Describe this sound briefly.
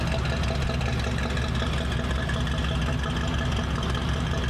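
Classic pickup truck's engine running at low speed as the truck rolls slowly by, steady throughout.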